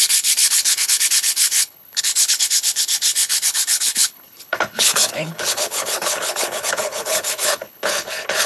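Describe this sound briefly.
Hand-sanding the edges of a black-painted wooden paddle with a sanding sponge, distressing the paint: quick back-and-forth rubbing strokes in long runs broken by short pauses.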